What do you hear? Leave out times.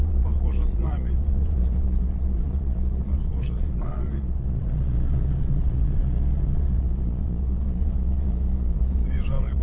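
Cabin noise inside a modified UAZ Patriot on the move.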